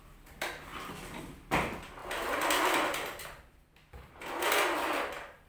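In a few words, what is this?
vacuum cord reel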